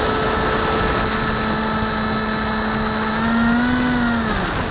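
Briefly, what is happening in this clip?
Sky Surfer RC glider in flight, heard from a camera on the plane: wind rushing over the camera's microphone with the steady hum of its electric motor and propeller.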